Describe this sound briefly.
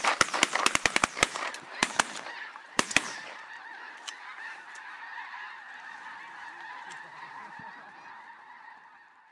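A large flock of snow geese calling, a dense clamor of high honks.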